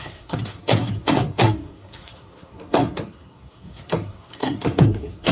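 Volvo 240's central door locks clunking as the key turns the newly fitted lock cylinder back and forth, locking and unlocking the car. There are about ten sharp clunks, several in quick pairs, a sign that the central locking now works from the door barrel.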